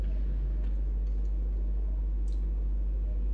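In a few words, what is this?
clicks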